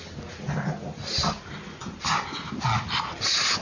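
A pug's noisy breathing in several short, airy bursts that get louder and closer in the second half.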